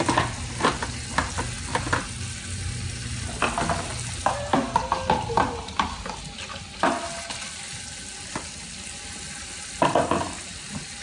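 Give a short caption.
Kitchen tap running steadily into a stainless-steel sink while plastic containers and dishes are rinsed under it. Irregular knocks and clatter of dishware come in several clusters.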